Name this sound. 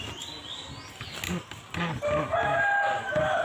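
bird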